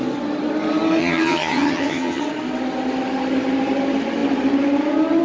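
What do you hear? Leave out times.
Several superbikes passing one after another at speed. Each engine note climbs as the bike accelerates down the straight.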